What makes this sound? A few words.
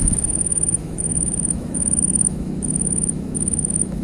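insect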